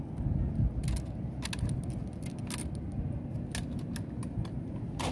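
Scattered light clicks and taps from toy trucks being handled and set on a wooden table, the sharpest about a second in and near the end, over a steady low background noise.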